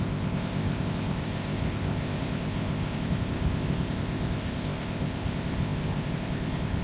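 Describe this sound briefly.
Light seaplane's engine and propeller running steadily in cruise flight, an unchanging drone heard from inside the cabin.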